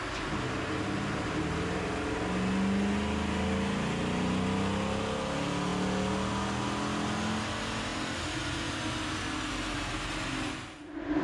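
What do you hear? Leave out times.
Dodge Durango R/T's 5.7 L HEMI V8 pulling at wide-open throttle on a chassis dyno in stock form, with the stock air box.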